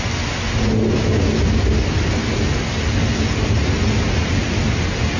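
Steady rain falling, with a roll of thunder that swells about half a second in and rumbles on for a couple of seconds before settling back under the rain.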